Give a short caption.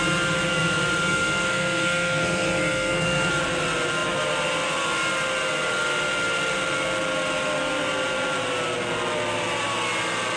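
Car wash dryer blowers running with a loud, steady rush and whine.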